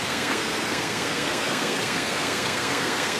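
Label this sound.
waterfall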